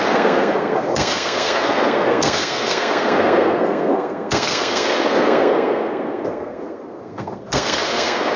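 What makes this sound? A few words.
rifle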